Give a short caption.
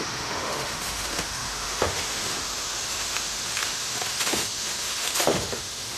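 Clear plastic packaging bag crinkling and rustling as it is handled and pulled off a new chainsaw, with a few louder crackles along the way.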